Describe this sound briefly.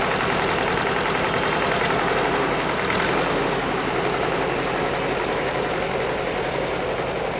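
Farmall Super C tractor's four-cylinder engine running steadily as the tractor drags loose dirt to level it.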